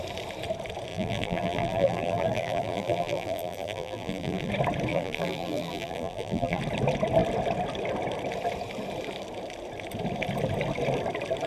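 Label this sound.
scuba bubbles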